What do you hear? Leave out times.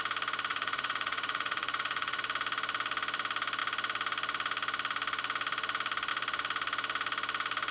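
8mm film projector running steadily, its motor and film-advance mechanism making an even, unbroken mechanical noise.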